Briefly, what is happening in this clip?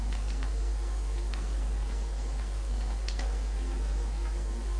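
Computer keyboard keys clicking in irregular bursts as a message is typed, over a steady low hum.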